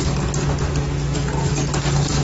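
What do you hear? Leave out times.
Typing on a computer keyboard: rapid, irregular key clicks, faint, over a steady low hum.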